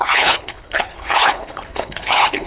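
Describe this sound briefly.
A skunk chewing a piece of red bell pepper.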